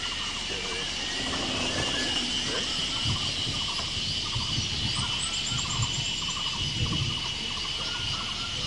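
Insects droning steadily at a high pitch, with a short chirping call repeated about twice a second and a faint murmur of distant voices.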